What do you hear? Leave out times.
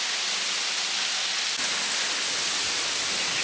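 Two short runs of rapid chirping calls over quiet background.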